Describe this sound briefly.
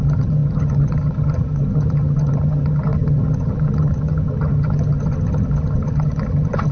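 Dog bike trailer heard from inside its cabin.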